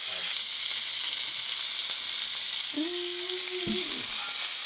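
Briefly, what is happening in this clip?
Rib eye steaks laid into a hot cast-iron skillet with avocado oil.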